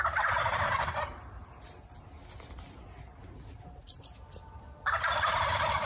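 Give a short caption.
Wild turkey gobblers gobbling.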